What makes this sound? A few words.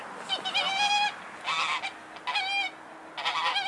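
goose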